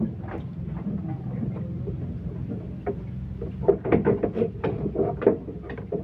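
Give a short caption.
Handling noises on a wooden slatted floor.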